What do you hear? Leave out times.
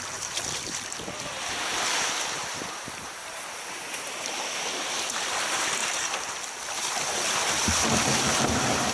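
Small waves breaking and washing over shingle, with wind buffeting the microphone, heard from the bow of a sea kayak running in to land.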